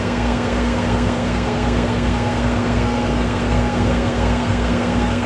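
Steady hum and fan hiss of a CO2 laser engraver's equipment running nonstop in the shop, with a low throb about twice a second.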